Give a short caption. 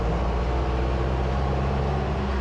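Ursus tractor's diesel engine running steadily under way.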